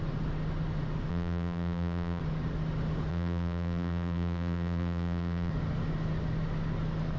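Inside the cabin of a 1992 Volvo 940, its naturally aspirated 2.3-litre eight-valve four-cylinder petrol engine is pulling hard in fifth gear at about 180 km/h, close to its top speed. The engine holds a steady drone under heavy wind and road noise.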